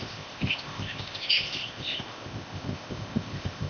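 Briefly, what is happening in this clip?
A caged flock of budgerigars chirping and chattering in many short overlapping calls, over a steady low rumbling background noise.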